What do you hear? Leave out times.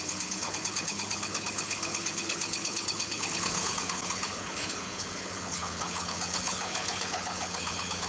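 Diesel engine of a Zoomlion ZE490EK-10 ripper excavator running under load while it works its ripper through limestone.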